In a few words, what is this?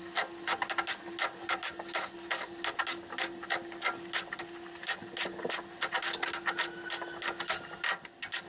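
spoon on pan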